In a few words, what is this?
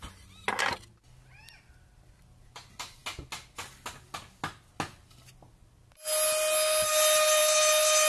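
rotary tool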